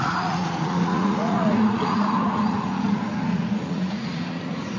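A car engine running steadily, with people talking.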